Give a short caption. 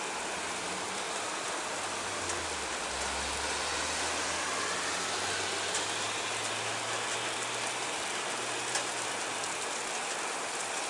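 Heavy downpour: a steady hiss of rain on roofs and street.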